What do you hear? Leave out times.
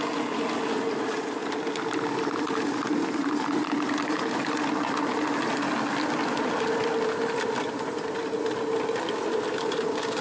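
Small electric model locomotive running along garden track.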